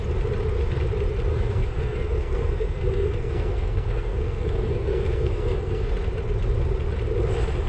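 Steady rumble of wind buffeting a bicycle-mounted camera's microphone while riding, with the even hum of the tyres rolling on tarmac.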